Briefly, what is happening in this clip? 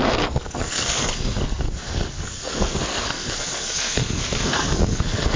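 Wind buffeting the microphone of a camera carried by a skier going downhill, mixed with the hiss and scrape of skis on packed snow.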